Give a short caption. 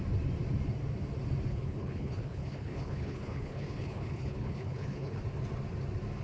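Truck engine running steadily under way, with a low drone and road noise.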